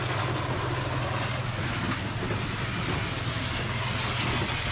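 A vehicle driving across lake ice: a steady low engine drone under an even rushing noise, heard from inside its wooden cab.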